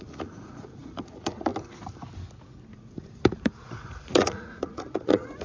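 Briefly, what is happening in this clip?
Irregular clicks, rattles and knocks of hand work on a Land Rover Freelander's heater fan resistor unit under the dashboard: small plastic and metal parts, screws and the wiring connector being handled as the unit is taken out.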